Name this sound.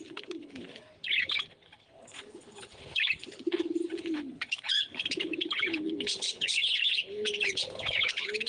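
dove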